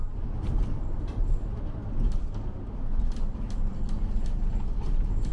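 City bus interior while riding: a steady low engine and road rumble, with occasional light clicks and rattles.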